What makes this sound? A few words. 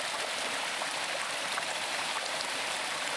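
creek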